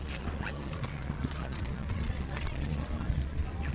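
Footsteps on a paved path with voices of passers-by in the background, over a steady low rumble of wind on the microphone.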